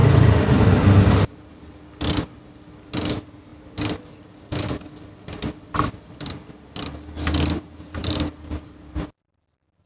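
A ratchet wrench clicking in a series of about a dozen short strokes, turning a spark plug down a plug well of the Kia's 1.6 L Gamma engine. A couple of seconds of steady noise before it ends abruptly.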